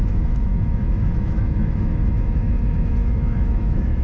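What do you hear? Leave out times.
Boeing 737-800's CFM56 jet engines at takeoff thrust, heard from inside the cabin: a loud, steady noise with several steady whining tones.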